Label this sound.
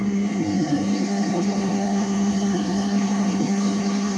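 lathe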